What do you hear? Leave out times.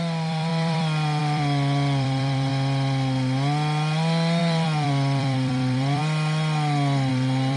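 Husqvarna 372XP two-stroke chainsaw held at full throttle, cutting through a large jarrah log. The engine note stays steady under load, with three stretches of louder, harsher cutting hiss.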